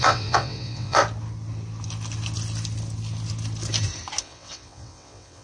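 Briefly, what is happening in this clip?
Spatula knocking and scraping against a stainless steel cooking pot while stirring rice.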